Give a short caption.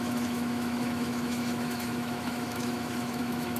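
Steady electric hum with a low whine and fan hiss from the electric cooktop heating a pan of simmering coconut milk. It starts a moment in, after a brief gap.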